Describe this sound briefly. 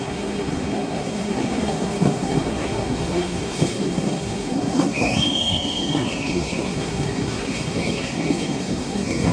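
New York City subway train running past the platform.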